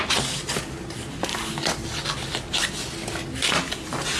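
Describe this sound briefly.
Paper being handled and torn as a taped kraft-paper envelope is worked open by hand: irregular crinkles, rips and small taps.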